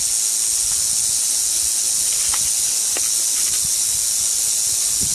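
Timber rattlesnake rattling its tail: a steady, high-pitched buzzing hiss that holds without a break, the snake's defensive warning. A few faint clicks sound over it.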